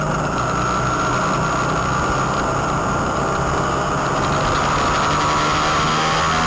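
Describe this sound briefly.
Motorcycle engine heard from on the moving bike, loud and close, with wind rush over the microphone.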